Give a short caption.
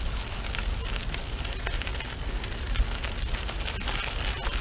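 Unicycle tyre rolling over a gravel track: a steady fine crackle of crunching grit and stones, with a low wind rumble on the microphone underneath.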